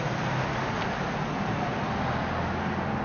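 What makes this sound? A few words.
car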